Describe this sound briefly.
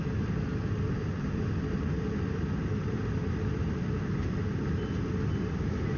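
Steady low rumble of vehicle noise.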